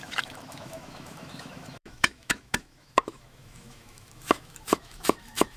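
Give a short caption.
Splashing water as green onions are rinsed by hand in a plastic basin.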